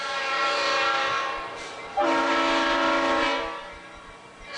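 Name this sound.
train horn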